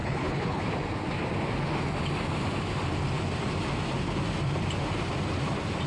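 Vertical shaft impact (VSI) crusher running, a loud, steady rumbling roar with faint scattered clicks.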